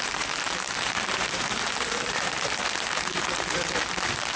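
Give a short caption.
Steady rain: a dense, even hiss of countless small drop hits on wet paving and umbrellas.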